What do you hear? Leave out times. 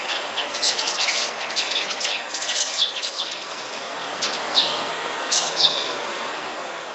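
Outdoor ambience of many short, high bird chirps over a steady background hiss.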